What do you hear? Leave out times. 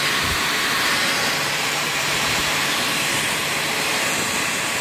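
Makita GA4540R angle grinder: scattered clicks and knocks as it is handled.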